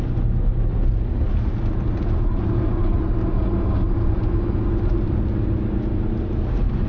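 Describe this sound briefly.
Alfa Romeo 156 1.9 JTD's four-cylinder turbodiesel engine running under load as the car is driven at speed, heard from inside the cabin over a constant low rumble. The engine note holds fairly steady, with small rises and falls in pitch.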